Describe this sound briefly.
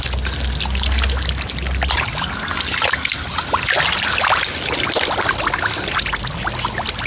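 Hands splashing and sloshing through shallow muddy pond water while groping in the mud for fish, with irregular small splashes and trickles.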